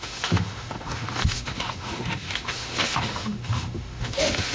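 Paper rustling and scattered small knocks and shuffles as sheets are handled at a lectern, with a faint low hum underneath.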